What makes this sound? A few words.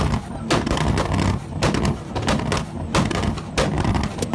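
car exhaust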